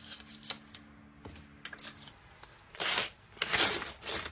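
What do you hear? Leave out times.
Tape and paper wrapping being peeled and torn off a rolled desk mat, in several short tearing bursts.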